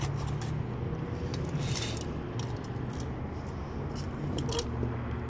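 Foil wrapper of a Kinder Surprise chocolate egg crinkling as it is peeled off by hand, in irregular short crackles, over a steady low hum.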